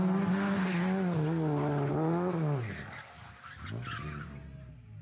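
Rally car engine held at high revs for a few seconds, then its pitch drops sharply as the throttle comes off. After that, short blips of revs and tyres skidding as the car slides through a corner.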